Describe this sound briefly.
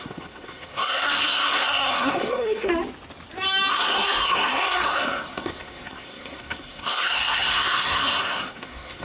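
Zwartbles lambs bleating.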